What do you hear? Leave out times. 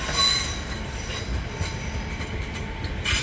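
Trains moving through a station: rumble of wheels on rail with scattered clicks and short squeals from the wheels.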